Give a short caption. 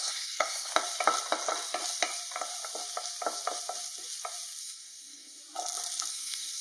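Hot oil sizzling in a non-stick wok as sliced shallots and garlic fry, with repeated strokes of a spatula stirring and scraping the pan.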